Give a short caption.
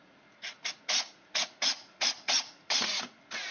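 Porter-Cable cordless drill/driver driving a drywall screw into a pine board through a pilot hole.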